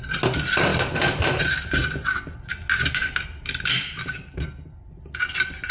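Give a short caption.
Flat steel recoil-starter spring of a Johnson 5.5 HP outboard rattling and clinking against itself and the aluminum starter housing as it is wound back in by hand.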